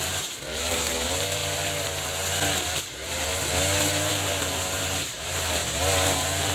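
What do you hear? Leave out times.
Echo RM435 40cc two-stroke brush cutter running hard.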